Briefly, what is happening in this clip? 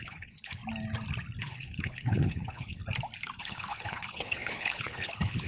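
Water lapping and trickling against the side of a wooden boat.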